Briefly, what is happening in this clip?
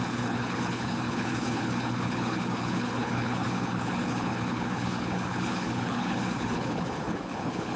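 New Holland Clayson 1530 combine harvester running steadily while cutting and threshing oats, its engine and machinery making a constant drone.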